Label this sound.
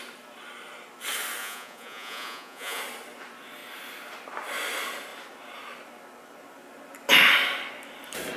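breathing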